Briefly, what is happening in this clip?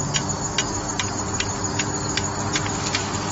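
Insects chirping in woodland.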